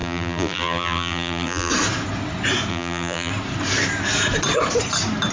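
Metal forks clinking and scraping against ceramic bowls as noodles are twirled and lifted, in scattered light clicks, with faint voices.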